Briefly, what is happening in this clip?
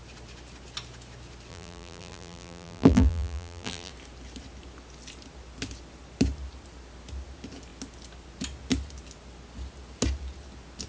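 Seasoning salt and pepper shaken from shakers onto raw steak strips, and the strips handled and turned over on a cutting board, with scattered taps and knocks.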